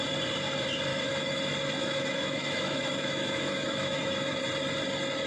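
Steady electric motor hum with a constant whine from a scale-model electric locomotive running slowly along its track.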